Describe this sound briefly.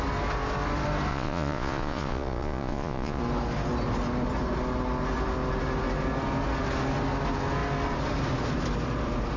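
BMW E36 rally car's engine flat out on a gravel stage, heard from inside the car: the revs climb and fall back again and again through gear changes and lifts. Under it runs a constant rush of gravel, with stones ticking against the car.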